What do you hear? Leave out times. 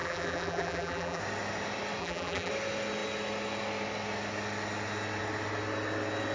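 Hoover Power Path carpet cleaner running.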